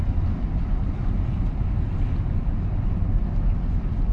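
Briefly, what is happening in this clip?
Deep, steady drone of a large 13,800-TEU container ship passing close by under way.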